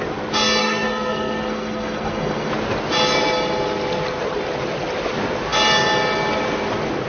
Urb., Salobreña, Granada, Espagne - Plage de Salobrena - Espagne Le marchand de pâtisseries
Plage de Salobrena - Espagne
Le marchand de pâtisseries sur la plage.
ZOO F6